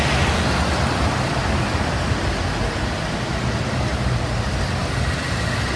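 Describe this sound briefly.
Car driving slowly, heard from inside the cabin: a steady low engine and road rumble.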